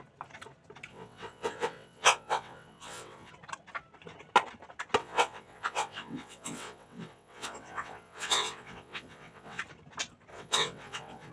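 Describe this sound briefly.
Close-up eating sounds: chewing and lip-smacking mixed with cutlery clinking and scraping on plates, heard as many short, sharp clicks at an irregular pace.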